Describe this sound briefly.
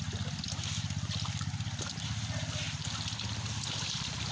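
A dog wading through a muddy pond choked with water hyacinth: water sloshing and trickling around it.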